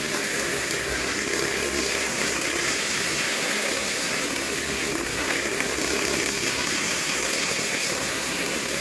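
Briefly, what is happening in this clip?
Two motorcycles circling the vertical wooden wall of a well-of-death drum, their engines running loud and continuous and swelling a little now and then as they lap.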